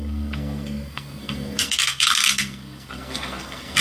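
Spinning Beyblade tops whirring with a metallic clatter: a steady hum that slowly fades, a short scraping rush about two seconds in, and a sharp knock near the end.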